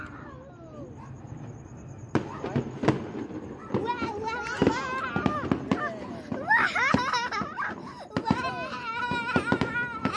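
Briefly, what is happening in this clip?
Aerial fireworks bursting: a string of sharp bangs and pops.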